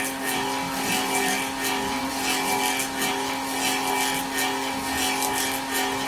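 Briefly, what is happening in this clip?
Wooden-clog copy lathe running, a steady machine hum with a fast chatter of its cutters shaving a wooden clog blank, copying the outside shape of the clog from a pattern.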